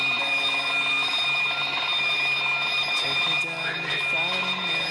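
An alarm ringing loudly and continuously, a steady ringing of several fixed high tones over a low hum.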